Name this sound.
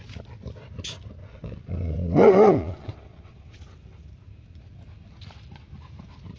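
dog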